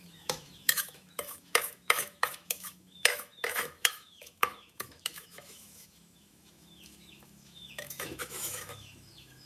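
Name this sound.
mortar and pestle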